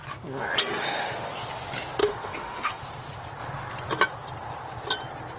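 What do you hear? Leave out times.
Hand-held can opener cranking around a steel soup can, a run of small clicks and metal knocks.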